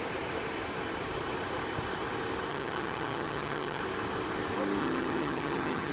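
Steady engine noise under a rushing hiss, with a louder pitched hum setting in about four and a half seconds in.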